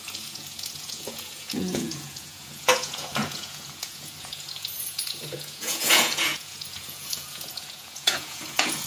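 Chopped onions frying in hot oil in a kadhai: a faint steady sizzle with scattered sharp crackles and spatters.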